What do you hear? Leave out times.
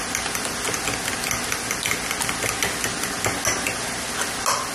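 Metal spoon stirring a thick sauce in a ceramic bowl, with many light irregular clicks and scrapes against the bowl. Later a steady hiss.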